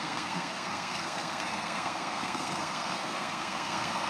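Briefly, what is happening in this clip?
Claas Lexion 770 combine harvester running under load while harvesting grain maize: a steady roar of engine and threshing gear.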